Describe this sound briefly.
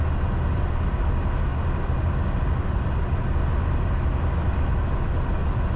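Steady drone of a semi truck's diesel engine with road and tyre noise, heard from inside the cab while driving.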